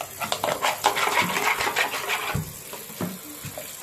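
Tap water running into a plastic bowl as it is rinsed out, with a metal spoon scraping and clicking irregularly against the bowl.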